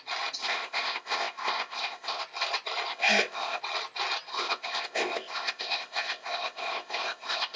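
SB-11 spirit box sweeping through radio stations: rapid, choppy pulses of radio static at about four to five a second. Just before three and a half seconds in one snatch is louder, which the investigators caption as "hey".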